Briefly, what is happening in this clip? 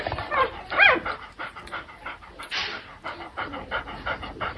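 Golden retriever mother panting steadily and faintly while nursing a litter of ten-day-old puppies.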